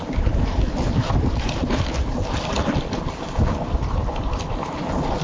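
Wind buffeting the microphone of a chest-worn camera on a moving electric scooter: a steady low rumble and rush, with a few brief knocks from bumps on the path.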